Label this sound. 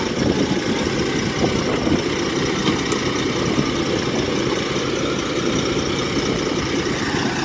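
fire engine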